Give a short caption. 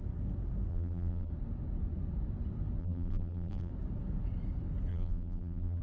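Car driving at steady speed on a highway: a steady low rumble of engine and tyre road noise heard from inside the car, with a few faint ticks.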